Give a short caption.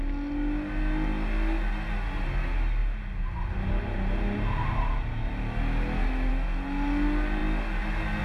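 Mazda MX-3's swapped 2.5-litre KL-DE V6 engine being driven hard through a slalom: revs repeatedly climb and drop as the driver accelerates and lifts between cones.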